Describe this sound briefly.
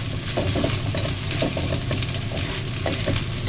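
Rice vermicelli with vegetables and egg frying in a speckled nonstick wok and being tossed with a black plastic spatula: a steady sizzle under irregular scrapes and light knocks of the spatula against the pan.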